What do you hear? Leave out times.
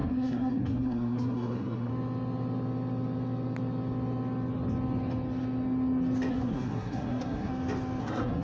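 Elevator car running upward: a steady mechanical hum with a few light clicks and knocks.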